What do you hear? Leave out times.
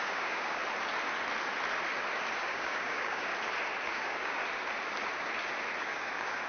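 Audience applauding steadily.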